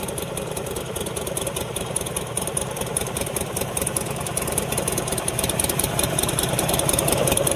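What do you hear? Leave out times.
Buell XB12SS Lightning's 1203 cc air-cooled V-twin engine running steadily at low revs.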